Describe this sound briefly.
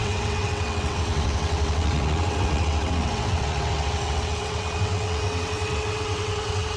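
Electric polishing machine running steadily with a wool pad buffing compound into a helmet's painted shell during paint correction: a steady motor hum with a constant whine, over the rub of the pad.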